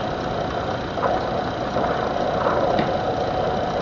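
Steady background hum with a couple of faint clicks, about a second in and near three seconds, from a sharp pick lifting the shields off small fishing-reel bearings.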